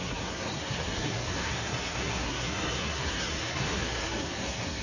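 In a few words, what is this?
waterfall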